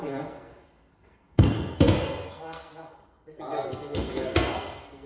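Several loud thumps and knocks: one about one and a half seconds in, more just after, and a cluster around four seconds. A man's voice is heard between them.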